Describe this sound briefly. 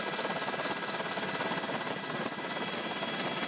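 UH-60 Black Hawk helicopter in flight, heard from on board: a loud, steady rush of rotor and twin turboshaft engine noise with several steady high whining tones over it.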